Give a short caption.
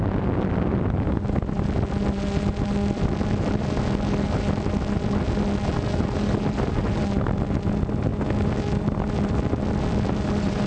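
Small camera drone's electric motors and propellers running with a steady buzzing hum, with wind noise on the microphone.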